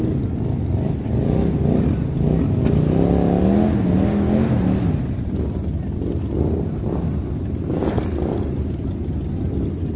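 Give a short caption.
Toy RC rock crawler's small electric motors and plastic gearbox whirring as it drives over dirt, with a few clattering knocks from the chassis and tyres. The pitch rises and falls as it speeds up and slows down.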